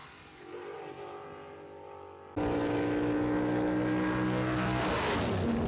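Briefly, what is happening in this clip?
Drag racing car engines. An engine runs and revs.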